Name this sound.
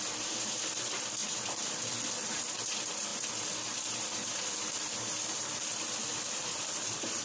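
frying food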